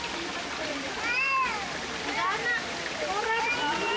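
A few short, indistinct spoken phrases over the steady rush of natural hot-spring water flowing among rocks.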